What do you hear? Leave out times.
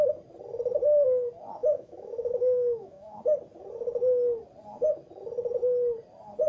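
A ringneck (Barbary) dove giving its courtship cooing.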